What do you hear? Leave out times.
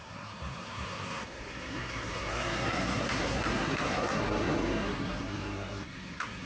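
A wooden mallet taps a chisel cutting into soft wood.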